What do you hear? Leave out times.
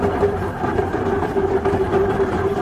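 Heavy machinery running steadily with a constant whine over a rough mechanical noise, as in a concrete pipe works.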